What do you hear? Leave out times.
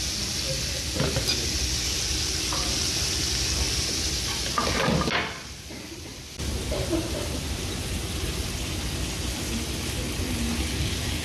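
Food sizzling on a hot cast-iron sizzler plate, a steady hiss, with several sharp clinks and scrapes of utensils against the plate.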